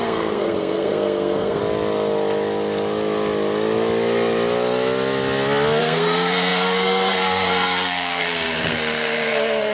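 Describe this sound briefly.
Puch 50 cc two-stroke engine with a 15 mm Bing carburettor, powering a small quad driving through mud.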